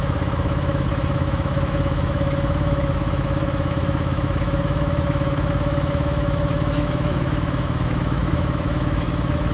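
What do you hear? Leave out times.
An engine idling steadily.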